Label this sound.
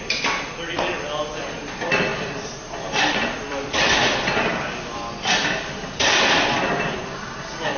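barbell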